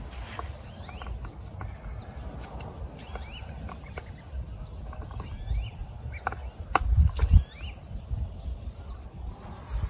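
Ducklings peeping: short, high, rising peeps scattered throughout. A few knocks and low thumps about six and a half seconds in, as one duckling climbs into the plastic water basin.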